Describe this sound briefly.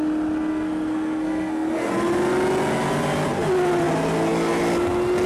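V8 engines of a 2004 SVT Cobra (supercharged 4.6-litre) and a C6 Corvette Z06 (7.0-litre LS7) running hard at full throttle in a roll race, their pitch rising slowly and steadily.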